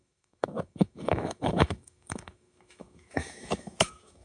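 Handling noise from a phone camera being moved about: light rustling and scattered small clicks.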